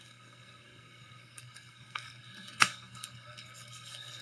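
Soft wet rubbing and handling as a hand works salt into a scored whole pompano on a ceramic plate, with a few small clicks and one sharp click a little past the middle. A steady low hum runs underneath.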